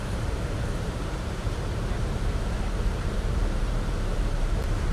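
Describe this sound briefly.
A boat's engine running steadily under way, a continuous low rumble, with water rushing past the hull.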